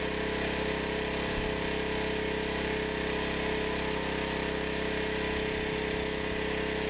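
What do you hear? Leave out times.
Small gasoline-powered portable generator engine running steadily at a constant speed, a loud, even mechanical drone with no change in pitch.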